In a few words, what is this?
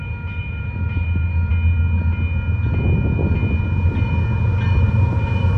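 crossing bell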